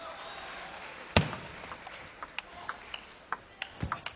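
Table tennis rally: the ball clicking sharply off bats and table at about three to four hits a second, after a single loud thump about a second in and with another low thud near the end.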